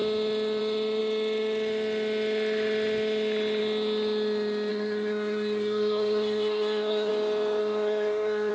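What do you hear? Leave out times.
Hirobo Shuttle radio-controlled helicopter's glow engine and rotors running with a steady high drone, the pitch holding level while the sound swells and fades as the model moves about in the hover.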